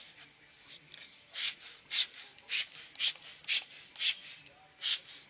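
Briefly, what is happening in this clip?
Hand trigger spray bottle squirting wheel cleaner onto an alloy wheel.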